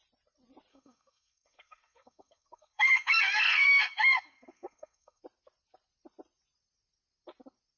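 Junglefowl rooster crowing once, about two and a half seconds in: a short crow of about a second and a half that breaks off sharply. Scattered soft, low clucks follow.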